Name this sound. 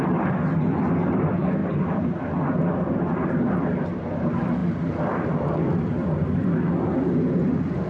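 jet engine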